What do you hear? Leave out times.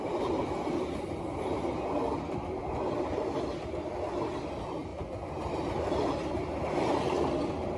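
D19E diesel-electric locomotive and its train.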